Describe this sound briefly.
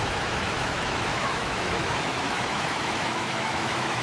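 Steady rushing and splashing of water pouring down a tall ribbed fountain wall and crashing into the pool at its base.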